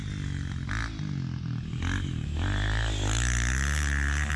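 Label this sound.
motorcycle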